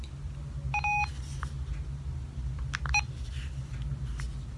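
Old candy-bar mobile phone beeping as its buttons are pressed: one beep about a second in and a shorter one about three seconds in, with faint key clicks over a low steady hum.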